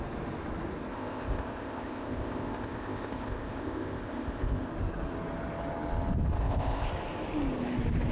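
Wind buffeting the microphone as a steady low rumble, with louder gusts in the last few seconds.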